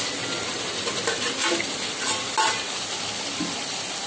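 Raw chicken pieces sizzling in onion-tomato masala in a steel kadhai, with the occasional scrape and knock of a metal spatula against the pan. The loudest knock comes about two and a half seconds in.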